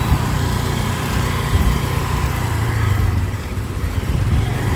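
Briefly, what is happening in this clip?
Small motorcycle engine running steadily while riding over a rough dirt road, a low, even drone that wavers only slightly.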